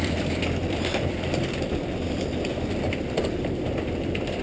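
Steady low machine hum from a fish-stocking tank truck, with a few light knocks, one about three and a half seconds in.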